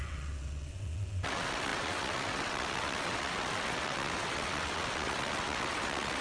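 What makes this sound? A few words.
static noise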